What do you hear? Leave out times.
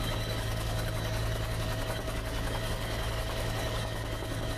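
Bell UH-1 'Huey' helicopter in flight, heard from inside its open-door cabin: steady rotor and turbine noise, a low drone under a high whine.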